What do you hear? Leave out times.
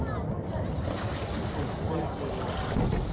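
Aerial firework shells bursting over and over in quick succession, with a steady rumble between the bangs.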